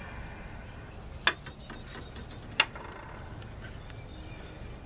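Two sharp clicks about a second and a half apart, over faint high chirping with a short rapid trill in the background.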